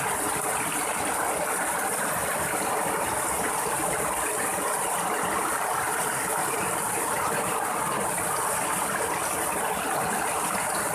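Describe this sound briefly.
Small rocky stream running steadily, with water splashing down two little cascades between boulders into shallow pools. A steady high-pitched hiss sits above the water sound.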